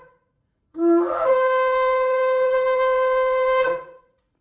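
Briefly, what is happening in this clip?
Kudu-horn shofar blown in three loud blasts, each stepping up from a lower note to a higher one.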